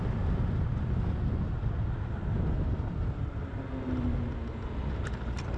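Wind and road noise on a moving Yamaha Zuma 125 scooter: a steady, heavy low rumble at riding speed, with a couple of short ticks near the end.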